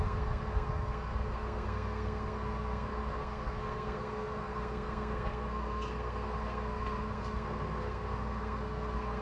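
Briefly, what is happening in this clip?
Welding machine humming steadily with a few sharp metal clinks.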